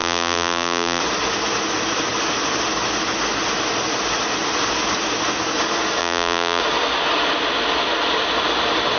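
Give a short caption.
Steady rush of airflow and drone of the A-10 Thunderbolt II's twin TF34 turbofan engines in flight, heard through a camera mounted on the outside of the jet.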